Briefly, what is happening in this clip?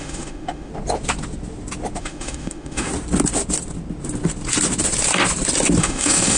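Scissors snip at the wrapping of a boxed drone.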